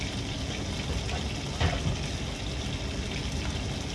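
Marinated chicken sizzling steadily in a skillet over a gas burner, with one light knock about one and a half seconds in.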